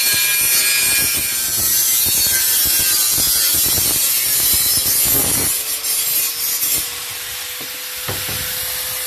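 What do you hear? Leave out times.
Angle grinder with a cutting disc cutting through a steel tube.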